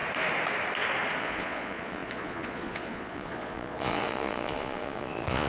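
Table tennis balls clicking off paddles and tables, irregular sharp pocks from this and neighbouring games, echoing in a large sports hall. A loud hit about five and a half seconds in.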